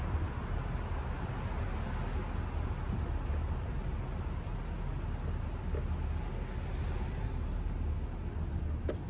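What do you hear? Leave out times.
Car driving along a street: steady low rumble of road and engine noise.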